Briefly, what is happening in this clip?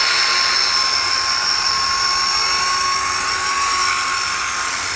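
Copter X 250 electric RC helicopter hovering: a steady high-pitched whine from its motor and rotor, wavering slightly in pitch as it is flown.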